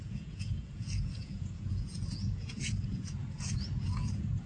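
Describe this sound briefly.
Outdoor ambience: a steady low rumble on the microphone.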